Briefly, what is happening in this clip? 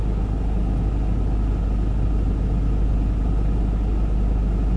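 A vehicle driving on a rough dirt road, heard from inside the cab: engine running and tyre and road rumble, a steady low rumble.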